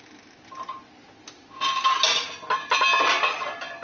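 Steel tube of a welding turntable being drawn down out of its socket under a steel table: metal scraping and clinking against metal with some ringing, loudest from about two seconds in.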